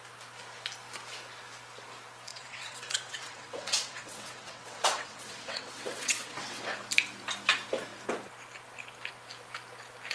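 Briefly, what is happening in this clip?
Eating sounds: chewing and biting food.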